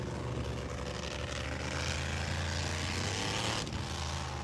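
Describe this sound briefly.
Monster truck engine running hard, revving up and down over and over.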